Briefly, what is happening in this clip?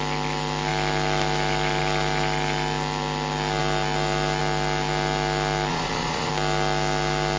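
Steady electrical mains hum with many evenly spaced overtones, unchanging throughout.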